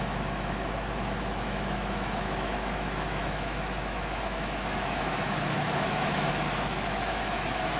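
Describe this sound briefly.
LNER Class A4 Pacific three-cylinder steam locomotive drifting slowly into the platform with its train, a steady rumble of wheels and running gear.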